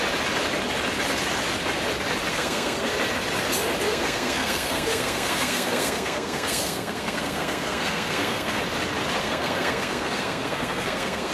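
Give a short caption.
Freight cars of a passing train rolling steadily by at close range: a continuous rumble and clickety-clack of steel wheels over the rail joints, with a few brief, sharp, high clicks.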